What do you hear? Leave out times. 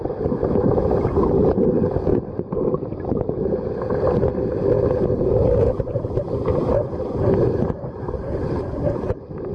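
River water heard through a camera held underwater: a muffled, steady rushing and gurgling of the current, with many small clicks and bubbles.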